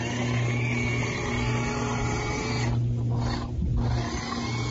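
Small remote-controlled airboat's electric motor and air propeller running: a steady low hum that drops out briefly about two and a half seconds in and again near the end.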